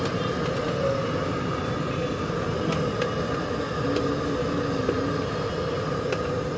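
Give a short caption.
Steady street-side din of passing traffic, with a few sharp clicks of a metal ladle against a cooking pan.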